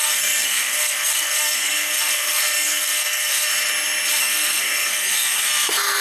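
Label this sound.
mortiser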